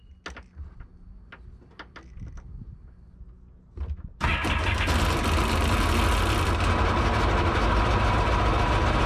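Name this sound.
jet ski engine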